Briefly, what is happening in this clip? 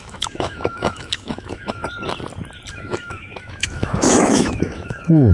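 Close-up eating sounds of a person chewing cooked katla fish head eaten by hand: repeated wet mouth smacks and clicks.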